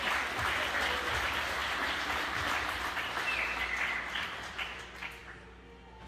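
Crowd applauding in a large gymnasium, the clapping dying away about five seconds in.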